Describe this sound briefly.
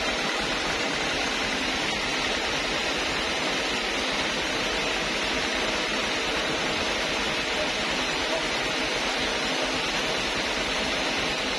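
Steady, unchanging machine noise from the sawmill running, with no cutting heard.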